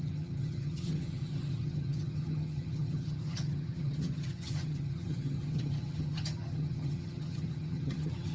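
A steady low hum, with a few scattered light clicks and rustles over it.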